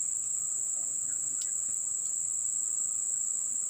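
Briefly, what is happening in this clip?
A steady high-pitched drone of insects runs throughout.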